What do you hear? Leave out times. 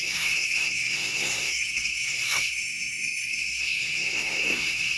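Steady chorus of night insects such as crickets, continuous throughout.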